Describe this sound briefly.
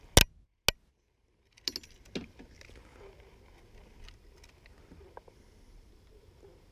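Handling noise as a largemouth bass is weighed on a hand-held fish scale over a kayak.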